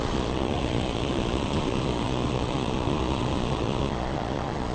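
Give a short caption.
Fast river water rushing over shallow rapids: a steady, loud rush of noise.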